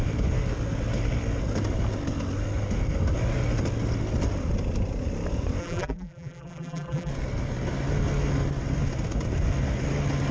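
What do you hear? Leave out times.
Enduro motorcycle engine running at low, fairly steady throttle along a forest trail.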